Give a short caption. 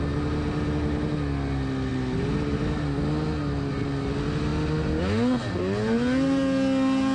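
Snowmobile's two-stroke engine running under way, its pitch wavering as the throttle is worked.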